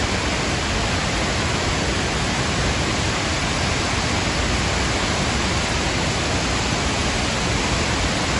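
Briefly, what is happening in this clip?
Loud, steady rushing of a large waterfall and its river current: an even, unbroken wash of falling water.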